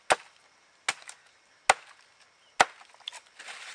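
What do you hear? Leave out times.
Wood being chopped.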